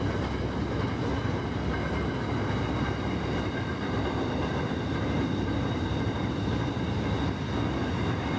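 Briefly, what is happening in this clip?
Freight train wagons rolling across a rail bridge, with a steady rumble and clatter of wheels over the rail joints.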